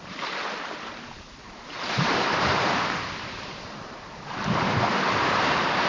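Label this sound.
sea waves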